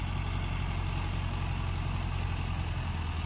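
Heavy diesel engine of the recovery machinery running steadily near idle, a deep, even drone that holds the same pitch throughout.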